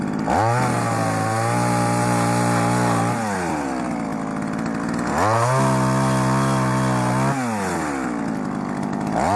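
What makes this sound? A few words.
chainsaw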